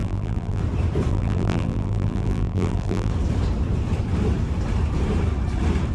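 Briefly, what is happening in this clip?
Interior noise of a Foton eBus U12 SC battery-electric city bus on the move: a steady low rumble from the road, with scattered light knocks and rattles.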